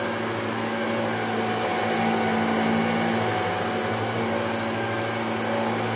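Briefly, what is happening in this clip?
Shark upright vacuum cleaner running steadily as it is pushed back and forth over a carpet mat, a constant high whine over the motor's hum, swelling a little with each stroke.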